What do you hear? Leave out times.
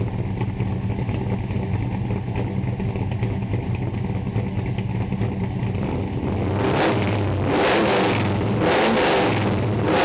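Big-block Chevy V8 bored and stroked to 505 cubic inches, with a solid-lifter roller cam, heard at the tailpipes of its 3-inch dual exhaust with headers and Hooker Aero Chamber mufflers: it idles with a lopey cam rhythm.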